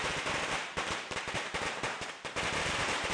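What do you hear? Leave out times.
A long hanging string of Chinese firecrackers going off in a dense, rapid, unbroken crackle of bangs, loud throughout.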